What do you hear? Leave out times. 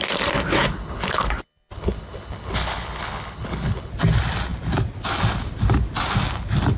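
Hands squeezing and pressing slime. First come loud wet pops of trapped air bubbles.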